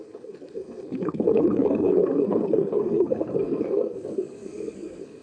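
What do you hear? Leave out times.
Scuba regulator breathing heard underwater.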